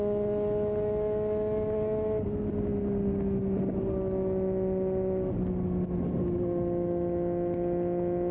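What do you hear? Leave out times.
Yamaha MT-09's inline three-cylinder engine breathing through a Yoshimura R55 slip-on exhaust, heard riding: a steady drone whose pitch climbs slowly under light throttle in each gear and shifts abruptly at each of several gear changes.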